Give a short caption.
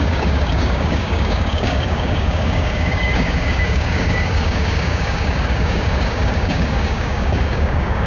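Diesel multiple unit running past at low speed on station tracks: a steady, heavy engine and running rumble with scattered wheel clicks over rail joints.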